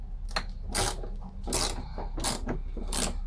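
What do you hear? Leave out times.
Screwdriver with a Torx T30 bit working the screws out of a car door's plastic trim panel: irregular clicks and taps of metal on plastic.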